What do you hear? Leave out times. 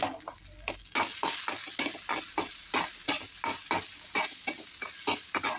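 A utensil scraping and clicking against a pan while stirring a thick onion, tomato and cashew masala frying in oil, with a light sizzle underneath; the masala is at the stage where the tomatoes have gone soft.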